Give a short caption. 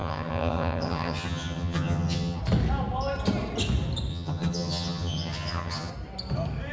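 A basketball bouncing on a hardwood gym floor, with many short knocks throughout, among indistinct voices of players and spectators calling out, echoing in a large gym.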